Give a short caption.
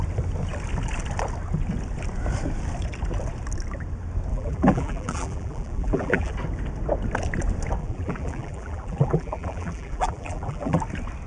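Wind rumbling on the microphone aboard a small boat at sea, with scattered knocks and clatters from gear being handled on board.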